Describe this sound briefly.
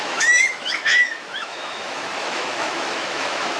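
Young puppies giving a few short whimpers and squeaks over a steady hiss.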